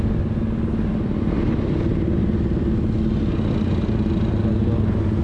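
Engine of a moving motor vehicle running at a steady, even speed, with a dense low rumble.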